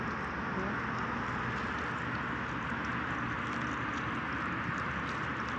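Steady rushing ambient noise over open sea water, even in level throughout, with a low rumble underneath and faint scattered ticks.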